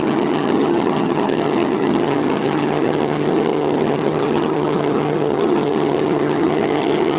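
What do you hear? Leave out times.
Pack of non-winged sprint cars racing on a dirt oval, their engines running hard in a loud, steady drone that swells slightly as the cars pass.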